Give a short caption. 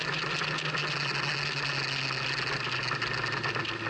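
Motorcycle engine running while riding, its pitch rising again and again as it accelerates through the bends, over a steady rush of wind and road noise.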